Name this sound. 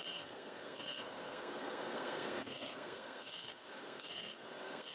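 bench grinder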